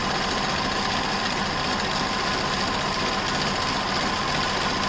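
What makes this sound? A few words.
sewing machine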